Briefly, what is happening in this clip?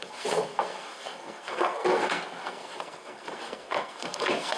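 Plastic inner wheel-arch liner of a Porsche 944 being worked out of the front wheel housing, scraping and knocking against the fender edge in a run of irregular rubs and clatters.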